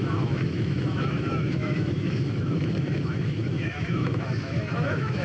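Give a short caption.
A motorcycle engine running steadily with a low drone, under indistinct chatter from a group of people.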